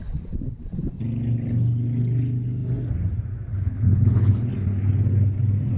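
Vehicle engine running close by with a steady low hum that gets louder about four seconds in. Before it, for about the first second, there is a hiss with scattered knocks.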